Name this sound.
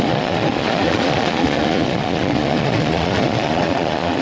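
freight train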